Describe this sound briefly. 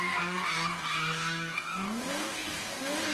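BMW E30 saloon sliding through a tight hairpin under power.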